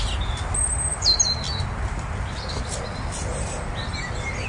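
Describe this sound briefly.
Small birds chirping and singing on and off, short scattered calls, over a steady low background rumble.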